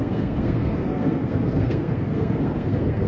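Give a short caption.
Passenger carriages of a steam-hauled train running along the track, heard from a carriage window: a steady rumble of wheels on rail.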